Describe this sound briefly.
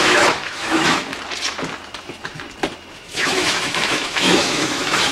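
Large cardboard box being opened by hand: scraping and rustling of the cardboard flaps in two bursts, with a couple of sharp knocks later on.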